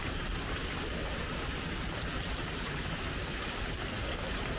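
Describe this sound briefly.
Light rain: scattered, irregular drop ticks over a faint steady hiss.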